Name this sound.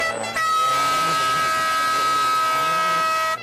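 air horn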